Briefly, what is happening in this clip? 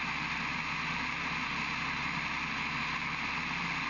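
Open-cockpit biplane in level cruise flight: a steady engine drone mixed with rushing wind, holding an even level throughout.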